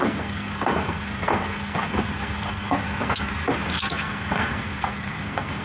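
A wrench working on metal parts: a dozen or so irregular clicks and knocks, with a quick cluster of sharper metallic clinks about three to three and a half seconds in, over a steady low hum.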